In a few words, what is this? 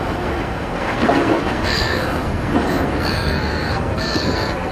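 bird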